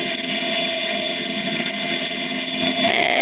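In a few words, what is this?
motorcycle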